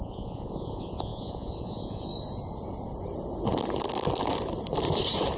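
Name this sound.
plastic bag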